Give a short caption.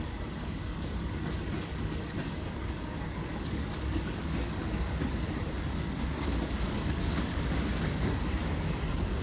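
Covered hopper cars of a freight train rolling past, a steady rumble of steel wheels on the rails.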